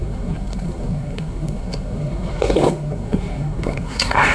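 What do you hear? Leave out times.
Close-miked eating of a vegetable salad in sauce: a wooden spoon and chopsticks clicking and scraping in a bowl, spoonfuls of sauce slurped, and chewing, in scattered short bursts. A steady low hum runs underneath.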